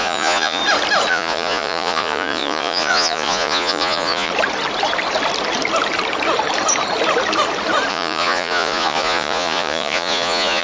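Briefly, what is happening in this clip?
Steady running-water ambience, like a trickling stream, with many short chirping calls scattered through it.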